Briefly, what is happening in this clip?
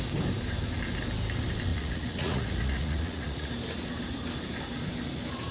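Hand wrench tightening bolts on a Honda Wave S110 engine case: scattered, irregular sharp metallic clicks and clinks of the tool over a steady low hum.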